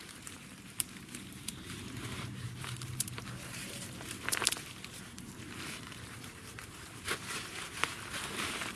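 Hands rustling through onion leaves and working in the soil to lift an onion bulb, with scattered crackles and clicks. There is a louder cluster of crackles about halfway through.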